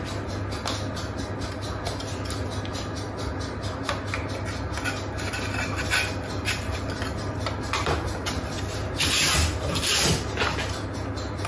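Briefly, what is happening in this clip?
Purple carrot grated by hand on a flat stainless steel grater against a wooden board.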